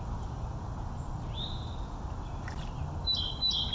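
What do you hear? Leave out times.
A bird calling.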